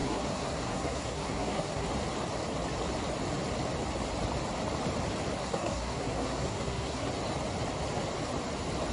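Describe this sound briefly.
Stream water pouring over a low concrete weir and churning white over the rocks below: a steady rush of water.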